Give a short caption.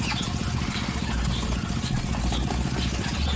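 A low, steady motor rumble, with faint scattered ticks above it.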